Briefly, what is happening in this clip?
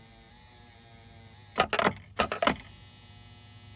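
Volvo Penta SX-A power trim/tilt pump's electric motor running with a steady electric hum, spinning freely again after cleaning.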